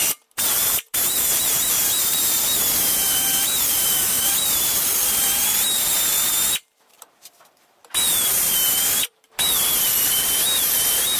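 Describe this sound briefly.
Air-powered die grinder running in several long runs, its high whine dipping in pitch and recovering as the bit bites into a sheet-metal plate, grinding out the rest of an outlet cut-out.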